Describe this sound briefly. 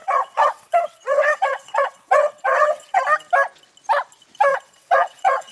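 A pack of beagles baying in chorus on a rabbit's scent trail.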